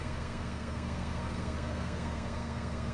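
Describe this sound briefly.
Peterbilt truck's diesel engine pulling steadily under way, heard from inside the cab with road noise.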